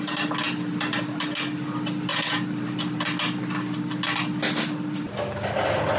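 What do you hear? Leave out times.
Scattered clicks and knocks over a low hum.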